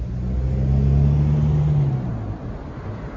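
A car driving past on the road alongside, its low engine hum swelling to a peak about halfway through and fading away.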